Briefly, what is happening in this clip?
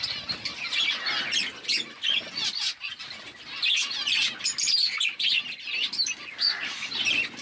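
Many budgerigars chirping and chattering in a steady, overlapping stream, with wing flutters here and there.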